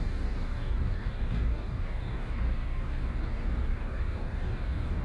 Yingming St., Miaoli City - Arrival and cargo
The sound of traffic, Arrival and cargo trucks, Zoom H4n+ Soundman OKM II
Miaoli County, Taiwan, 8 October, 09:32